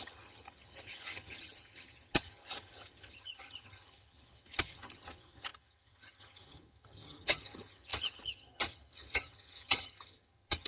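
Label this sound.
hoe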